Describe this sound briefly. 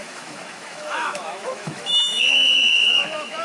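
Scattered voices calling out around a canoe polo game.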